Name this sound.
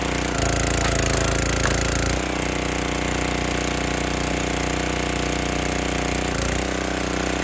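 log splitter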